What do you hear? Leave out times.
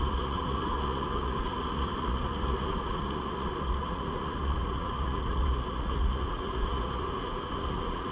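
Single-cylinder four-stroke ATV engine running steadily while riding, heard from the rider's seat with a low rumble underneath.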